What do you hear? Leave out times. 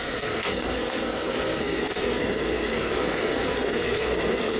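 Handheld hair dryer blowing steadily on a wet husky's fur.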